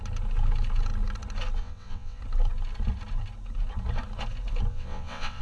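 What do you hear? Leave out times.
SUV creeping down a rough dirt trail.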